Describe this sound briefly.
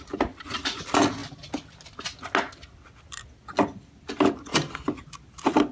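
Irregular clicks and knocks of hard plastic as the parts of a 3D-printed toy robot are handled and set against a wooden tabletop.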